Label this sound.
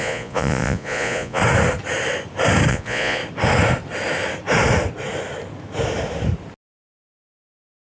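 breathing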